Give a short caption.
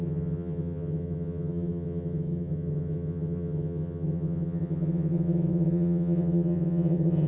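Ducati motorcycle engine under way.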